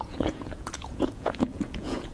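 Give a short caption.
Close-miked mouth sounds of someone biting and chewing raw honeycomb, with many irregular clicks.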